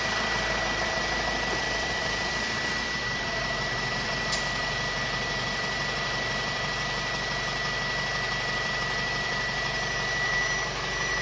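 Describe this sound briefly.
Mitsubishi Fuso Canter's 4P10 four-cylinder diesel idling.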